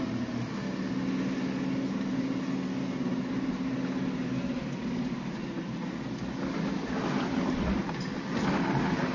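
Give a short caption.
Suzuki Jimny's 1.5-litre four-cylinder petrol engine running steadily at low speed, heard from inside the cabin. Knocks and rattles come as the vehicle jolts over the rocky track.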